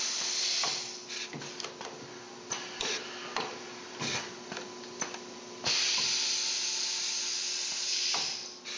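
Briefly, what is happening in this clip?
Electroimpact semi-automatic C-frame riveter running three fastening cycles.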